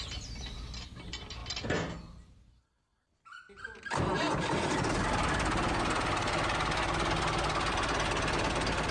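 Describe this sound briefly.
An engine starts and runs with a fast knocking beat.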